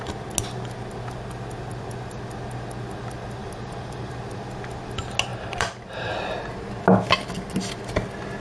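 Molnija mechanical pocket watch ticking fast and evenly. Midway the hinged steel cover snaps shut with two sharp clicks. Soon after comes a louder knock, then a few lighter knocks, as the watch is handled and set down.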